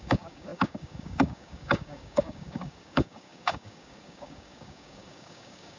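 A splitting maul striking a jarrah round: seven sharp, loud blows about half a second apart, stopping about four seconds in.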